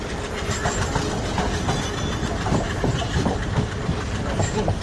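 Passenger train running along the line, heard from an open carriage doorway: a steady rumble with a dense, irregular clatter of wheels and couplings knocking over the rail joints.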